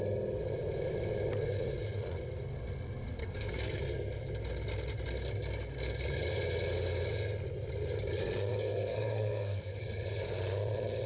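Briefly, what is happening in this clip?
Exhaust of a cammed Chevrolet Camaro SS V8 through an MBRP exhaust, heard close to the tailpipes while driving. The engine note swells and eases a few times with the throttle.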